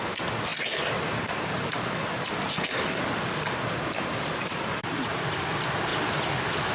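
A person eating close to the microphone: sharp crunching clicks and a couple of short puffs of breath through pursed lips, stopping about four and a half seconds in. A steady hiss of forest background runs underneath.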